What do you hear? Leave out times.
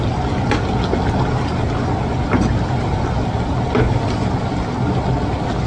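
Wooden spoon stirring a thick chicken and potato stew in a pot.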